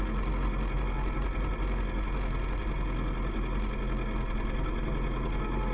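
Kawasaki ER-6f's 649 cc parallel-twin engine running steadily at cruising speed, its pitch holding level, over a heavy, steady low wind rumble.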